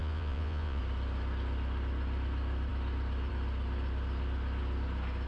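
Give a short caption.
Bobcat 843 skid-steer loader's diesel engine running steadily.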